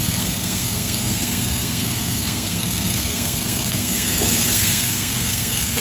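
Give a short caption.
Raw chicken thighs laid into hot oil in a black steel frying pan, sizzling.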